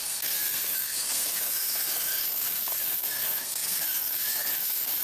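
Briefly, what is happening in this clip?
Electric angle grinder with a sanding attachment running against a large wooden workpiece: a high motor whine that wavers in pitch as the tool is pressed and moved, over a steady hiss of abrasive on wood.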